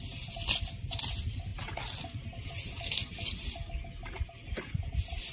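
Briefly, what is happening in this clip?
Fern fronds and grass rustling, with small snaps and clicks, as they are pulled and handled, over a low wind rumble on the microphone.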